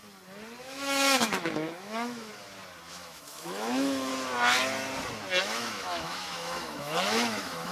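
Snowmobile engine revving up and down in repeated surges as the sled rides over snow bumps, the pitch rising and falling with each burst of throttle. It grows louder as it comes closer.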